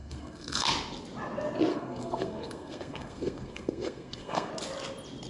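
Biting into a whole raw red onion: one loud crunch about half a second in, then chewing with smaller crunches.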